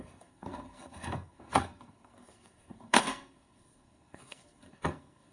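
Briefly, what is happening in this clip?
Hard plastic knocks and clicks as a monitor stand's bracket is fitted into the mount on the back of the monitor, with some handling rustle.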